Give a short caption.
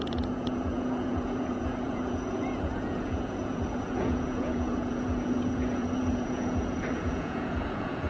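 Matterhorn Gotthard Bahn electric regional train running along the line: a steady hum over a constant rushing, rumbling noise, with faint distant voices.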